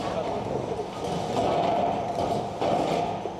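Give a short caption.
People's voices talking indistinctly, with scattered sharp metallic knocks and clanks from light steel roof framing being handled and fixed in place.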